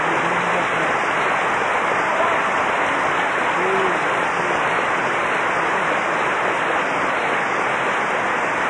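Recital audience applauding steadily, with a few voices calling out among the clapping.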